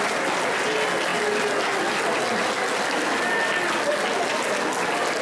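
Audience applauding steadily, with a few voices calling out in the crowd.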